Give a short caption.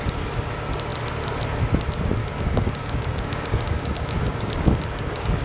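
Wind buffeting the microphone, a low uneven rumble, with a faint steady whine above it.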